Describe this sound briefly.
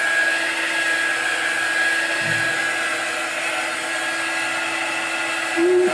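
Handheld craft heat tool running steadily, its fan blowing hot air with an even hiss and a steady motor whine, drying freshly applied chalk paste on a stenciled sign.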